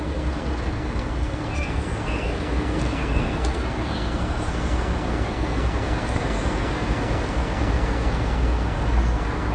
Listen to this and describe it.
Soundscapes > Urban
2025 04 11 18h08 - Quillan XY
Subject : XY recording of the bus stop center of Quillan Date YMD : 2025 04 11 18h08 Location : Quillan France. Hardware : Zoom H2n XY Weather : Processing : Trimmed and Normalized in Audacity. Notes : Facing north.
2025, Spring, Xy, April, Quillan, France